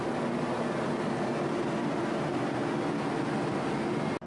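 Steady rushing noise on the open deck of a car ferry under way: wind and passing water over a faint low hum. It cuts off suddenly near the end.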